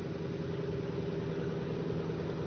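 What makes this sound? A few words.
aircraft engine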